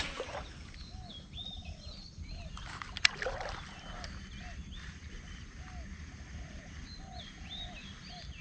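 Short, repeated chirping calls of wild animals, a couple each second, over a quiet outdoor background. A brief rush of noise comes just after the start, and a single sharp click about three seconds in is the loudest moment.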